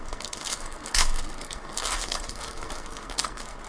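Foil trading-card pack wrapper torn open and crinkled by hand: irregular sharp crackling, loudest about a second in.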